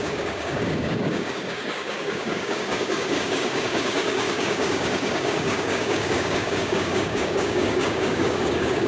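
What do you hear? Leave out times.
Freight train cars (covered gondolas and a boxcar) rolling past close by: a steady rumble of steel wheels on rail.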